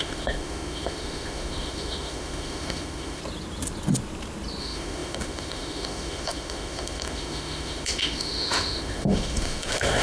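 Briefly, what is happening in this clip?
A silicone-coated balloon whisk beating egg into creamed butter and sugar in a glass bowl.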